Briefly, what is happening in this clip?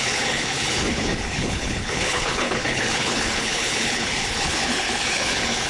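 Freight train of grain hopper wagons passing close by at speed: a steady, loud rumble with wheels clattering over the rail joints.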